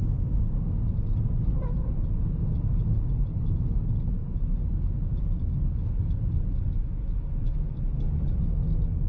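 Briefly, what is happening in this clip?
Inside the cabin of a Mazda 5 with its 2.0 petrol engine running, driving over a rough, bumpy road: a steady low rumble of tyres and suspension, with many small knocks and rattles over the bumps.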